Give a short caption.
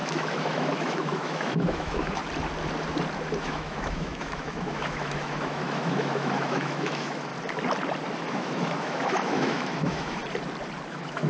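Water splashing and lapping around a kayak as it is paddled across a rippled bay.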